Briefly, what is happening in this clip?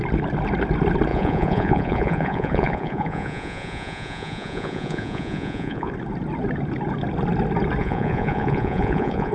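Scuba diver breathing through a regulator underwater.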